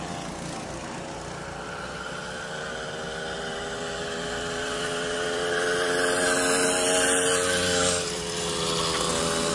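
Small petrol engine running steadily, its pitch and loudness climbing gradually as it speeds up, then dropping back about seven and a half seconds in as it eases off.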